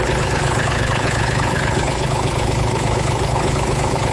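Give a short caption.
Scania G500 truck's diesel engine idling.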